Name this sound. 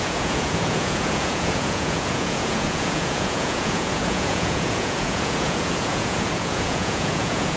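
stream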